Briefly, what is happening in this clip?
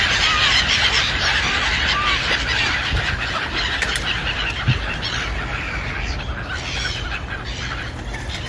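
A flock of gulls calling.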